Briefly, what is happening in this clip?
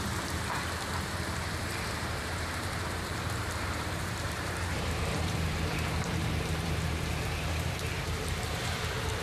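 Steady rain falling on a flooded paved road and standing puddles.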